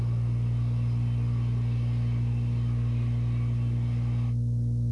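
Aircraft engine running at a steady, low, droning hum after spooling up, with a hiss above it that cuts out suddenly near the end.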